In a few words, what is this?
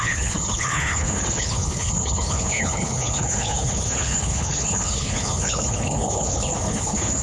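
insects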